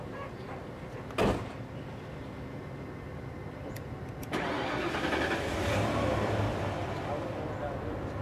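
A single sharp knock about a second in, the loudest moment. About four and a half seconds in, a vehicle engine starts and keeps running with a steady low hum.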